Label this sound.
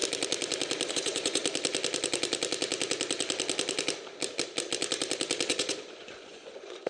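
paintball marker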